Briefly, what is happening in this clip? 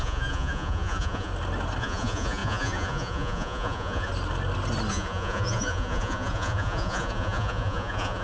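A tracked armoured personnel carrier's engine running with a steady low drone.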